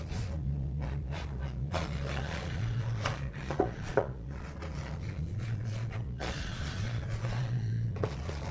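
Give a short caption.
Fingers rubbing and pressing along the seams of stiff paper cap panels, with scattered rustles and a few small ticks as the paper is handled, over a steady low hum.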